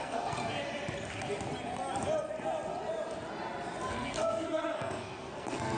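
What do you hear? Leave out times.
A basketball bouncing on a hardwood gym floor as it is dribbled, the bounces echoing in a large gym.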